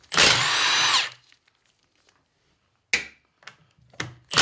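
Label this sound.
power tool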